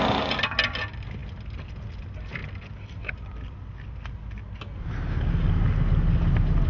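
A Mobylette moped's small two-stroke engine running for about a second, then a few faint metallic clicks and clinks of a wrench working on the moped's V-belt pulley. A low steady rumble sets in about four and a half seconds in.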